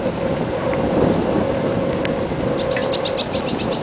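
Wind buffeting the microphone during a bicycle ride on a paved path, a steady low rumble with a faint hum underneath. About three seconds in comes a quick run of about a dozen high ticks, over in just over a second.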